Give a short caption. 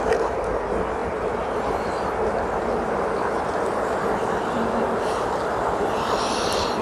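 Honeybees buzzing in a steady hum around a brood frame lifted out of an open hive, under a steady low rumble.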